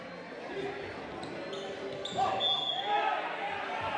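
Futsal being played on a gymnasium's wooden court: the ball thuds on the floor, with brief high squeaks from shoes on the court, while players and spectators shout and chatter in the echoing hall.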